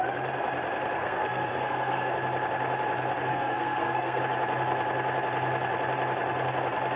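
Elgin Genius Plus JX4035 domestic sewing machine running steadily for about eight seconds, sewing the J decorative stitch. Its motor whine rises as it starts and falls away as it stops near the end.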